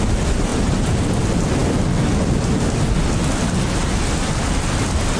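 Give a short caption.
Heavy rain pouring in a steady, dense hiss, with deep rumbling thunder underneath.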